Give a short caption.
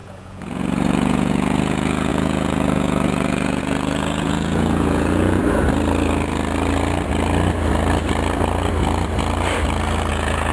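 All-terrain vehicle's engine running under load as it drives through tall grass.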